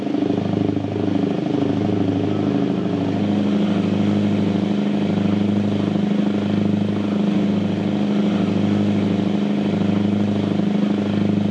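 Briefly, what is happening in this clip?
Cruise boat's diesel engines running steadily under way, heard on board as a low drone with a slow regular pulsing.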